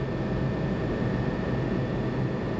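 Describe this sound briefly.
Steady cockpit noise of a Boeing 737-200 in the climb: an even rush of airflow and engine noise with a few steady hums over it.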